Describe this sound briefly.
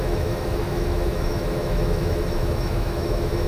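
Quest Kodiak 100's Pratt & Whitney PT6A turboprop running at low taxi power: a steady rumble with a thin, high, steady whine.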